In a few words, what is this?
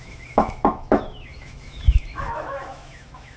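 door knock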